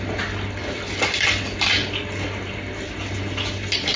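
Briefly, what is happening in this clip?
Lettuce leaves being torn and handled with the fingers, giving a few short crisp crackles.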